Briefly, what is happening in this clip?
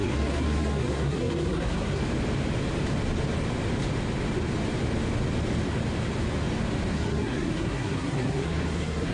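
Riding inside a city bus in traffic: a steady engine and road rumble, with a whine that rises in pitch several times as the bus pulls away and speeds up.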